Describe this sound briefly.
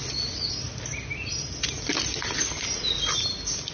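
Scattered rustles and snaps of dry forest leaf litter and twigs.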